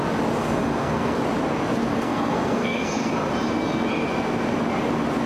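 Shinkansen station platform ambience: a steady, loud rushing din with a constant low drone underneath and a few faint, brief high tones.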